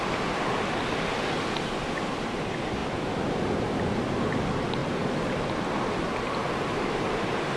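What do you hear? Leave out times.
Ocean surf, a steady rush of waves.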